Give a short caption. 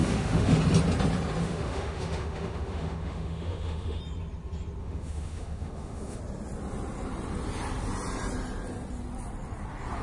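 Road traffic rumbling.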